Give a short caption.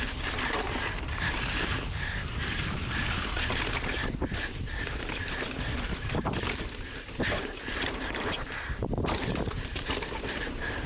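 Wind buffeting the camera microphone as a mountain bike descends a rough trail, with frequent sharp knocks and rattles from the bike over bumps.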